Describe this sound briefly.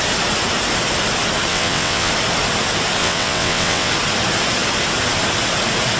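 A narrow waterfall pouring down a rock face.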